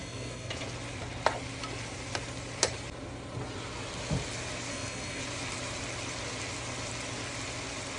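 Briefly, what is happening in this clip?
Sliced beef, cabbage and zucchini sizzling in a nonstick pan as a plastic slotted spatula stirs them.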